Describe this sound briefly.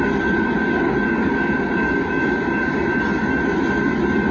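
Loaded rock cars of a Union Pacific freight train rolling past on the rails, a steady rumble of wheels and cars with a steady high tone above it.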